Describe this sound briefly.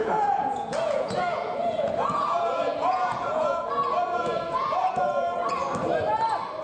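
Live basketball play in a large, echoing sports hall: the ball bouncing on the court and many short, high sneaker squeaks on the floor throughout, with players' voices among them.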